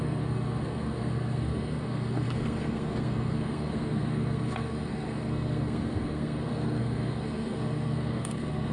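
Steady hum of the 3D printer's small extruder cooling fan, with one sharp click about halfway through and a few fainter ticks as a metal Allen tool is worked against the printed ABS part on the glass bed.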